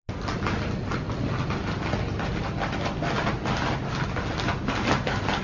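Scissors snipping through a plastic courier mailer bag, with many quick cuts and the plastic crinkling and rustling, starting abruptly a moment in.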